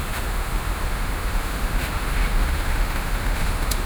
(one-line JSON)
{"title": "Taitung City, Taiwan - winds", "date": "2014-01-16 15:54:00", "description": "Sound produced by the wind branches, Horsetail Tree, The distant sound of the waves, Dialogue among the tourists, Binaural recordings, Zoom H4n+ Soundman OKM II ( SoundMap2014016 -12)", "latitude": "22.75", "longitude": "121.17", "timezone": "Asia/Taipei"}